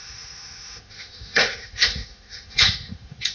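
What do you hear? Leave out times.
Brass compression nut and fitting on a copper oil line clicking and tapping as they are handled and threaded by hand onto a brass elbow. A string of short, sharp, light clicks.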